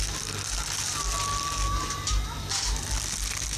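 Clear plastic bag crinkling and rustling as it is handled, in irregular bursts with a sharper crackle about two and a half seconds in. A faint thin steady tone sounds briefly in the background about half a second in.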